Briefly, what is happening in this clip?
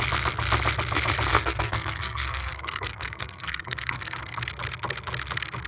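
Small fishing boat's motor running at speed.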